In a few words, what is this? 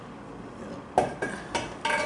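hand mixer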